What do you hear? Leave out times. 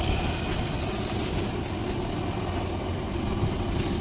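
Roadside street ambience.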